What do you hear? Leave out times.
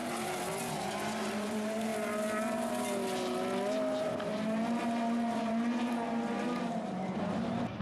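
Rallycross cars racing past at full throttle, their engines revving, the pitch repeatedly climbing and dropping with gear changes and lifts.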